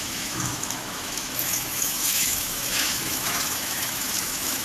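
Hot oil sizzling and crackling around cornflour-coated beef pieces frying in a pan. The sizzle swells a few times past the middle as more pieces are dropped in.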